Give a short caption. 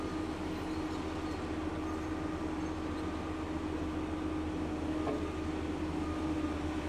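Heavy diesel construction machine running steadily.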